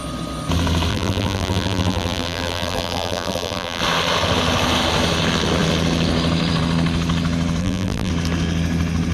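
Bell 206 JetRanger helicopter lifting off and flying away: a steady low rotor drone with turbine noise. It jumps suddenly louder about half a second in, peaks around three and a half to five and a half seconds in, then eases slightly.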